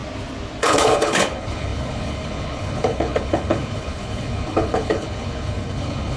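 Metal kitchen utensils clattering against dishes: a loud rattle of strikes with a brief ringing about half a second in, then two shorter runs of light taps, over a steady low hum.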